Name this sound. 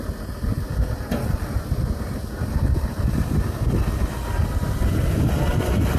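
tractor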